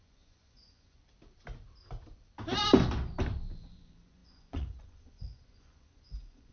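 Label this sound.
goat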